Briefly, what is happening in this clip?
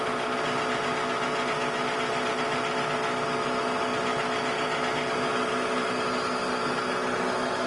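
Drill press running steadily as it drills a pilot hole through stacked metal pieces.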